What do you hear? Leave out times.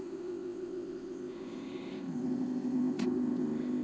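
Steady electrical machinery hum in a yacht's engine room, several pitched tones held level without change.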